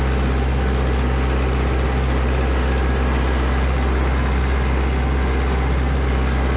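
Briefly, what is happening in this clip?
Kubota L4701 compact tractor's diesel engine running steadily under load while it pushes snow.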